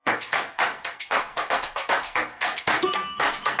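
A fast run of sharp percussive hits, about five a second, each dying away quickly. About three seconds in, a bright bell-like ding rings over them.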